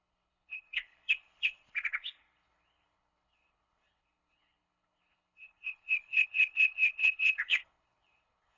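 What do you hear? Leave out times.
A small bird singing.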